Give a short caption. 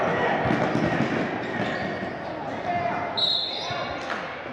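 Basketball game in a large, echoing gym: the ball bouncing and sneakers squeaking on the court floor, with indistinct shouts from players and the sideline.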